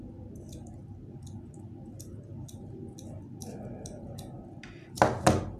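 Light scattered clicks of a hot glue gun being handled and used, then two sharp knocks close together near the end as the glue gun is set down on the table.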